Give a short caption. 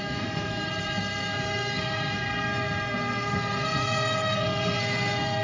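Diesel passenger locomotive sounding its multi-note air horn in one long continuous blast, a chord held steady and growing louder as the train closes in. Under it runs the rumble of passenger coaches rolling by on the adjacent track.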